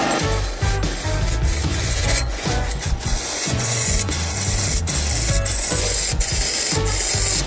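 Steel turning tool cutting into a large log spinning on a wood lathe: a continuous rasping scrape with frequent sharp ticks as chips tear off, over a low steady hum.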